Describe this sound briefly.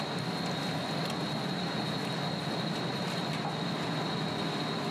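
Steady loud running noise of commercial kitchen equipment: an even rush with a constant high whine, and a few faint clicks over it.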